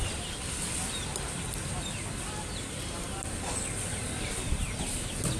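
Open-air ambience around a futsal pitch: a low rumble and thump at the start, short high chirps from birds, and one sharp knock about five and a half seconds in as a futsal ball is kicked.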